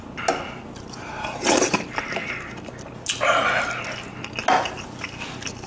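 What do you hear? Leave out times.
Close-miked eating of beef rib soup with rice.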